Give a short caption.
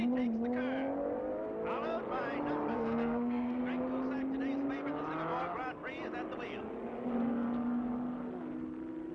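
Several racing car engines revving and passing, their pitch rising and falling and overlapping.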